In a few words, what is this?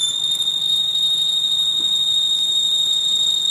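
milling machine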